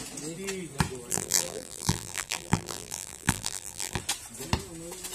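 Basketball bouncing on a court in sharp, irregular knocks during play, with voices of people talking in the background.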